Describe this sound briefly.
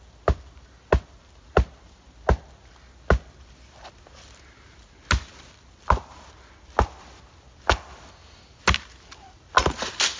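Hatchet chopping into a small piece of wood to split it.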